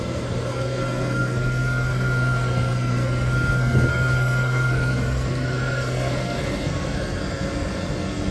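Versa silage bagger running under load, feeding chopped alfalfa hay through its auger: a steady low machine drone. A thin whine comes in and fades in the middle, with a single knock about three and a half seconds in.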